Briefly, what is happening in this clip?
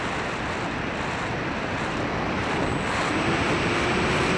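Wind rushing over a camera mounted on a BF-109 "Fun Fighter" RC model plane in flight, mixed with the running motor and propeller.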